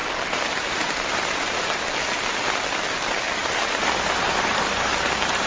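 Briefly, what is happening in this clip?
Steady rain falling on a tent's flysheet, an even hiss of many drops with no let-up.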